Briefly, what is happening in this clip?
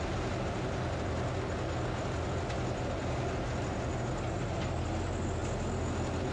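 Farmall M-TA tractor's four-cylinder engine running steadily, turning the PTO shaft of a chopper box as it unloads chopped corn stalks.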